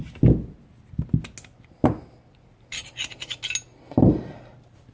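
Clicks, clacks and short scrapes of a Walther PPS pistol being field-stripped, its slide and recoil spring assembly handled against the frame and bench. Three louder knocks come about half a second, two seconds and four seconds in.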